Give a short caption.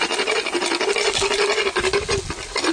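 An equine dental float grinding down a horse's molars, inside the mouth held open by a speculum.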